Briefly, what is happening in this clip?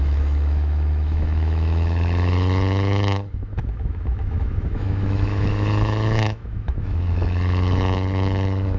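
Mini John Cooper Works R56 with a Scorpion decat downpipe, its turbocharged four-cylinder exhaust rising in pitch through several hard accelerations. Each one is cut off abruptly by a gear change or lift-off, with crackles between pulls. Heavy wind rumble on the microphone underneath.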